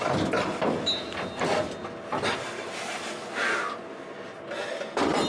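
Metal parts clanking and scraping as a bolted part is worked loose by hand: a run of irregular knocks and short scrapes, with a louder cluster of clanks near the end.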